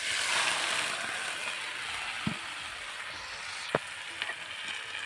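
Cooked rice tipped into a hot oiled wok of fried onions sizzles loudly as it lands, then settles into a steady sizzle. Two short knocks come about two and three and a half seconds in.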